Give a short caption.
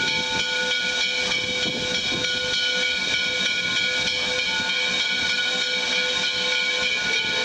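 Canadian National 3254, a 2-8-2 steam locomotive, venting steam as it moves slowly: a steady hiss carrying several held whistle-like tones, over a low, uneven rumble.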